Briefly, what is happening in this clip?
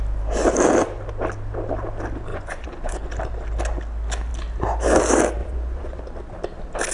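Close-miked chewing and wet mouth clicks from someone eating spicy noodles with tofu.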